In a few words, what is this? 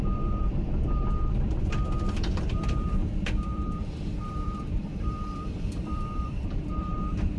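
loader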